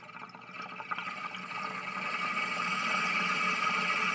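Water bubbling in a small glass dab rig as someone draws a hit through it, starting as scattered gurgles and building into a steady, louder bubbling.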